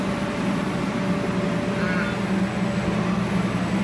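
Inflatable bounce house's electric air blower running with a steady drone.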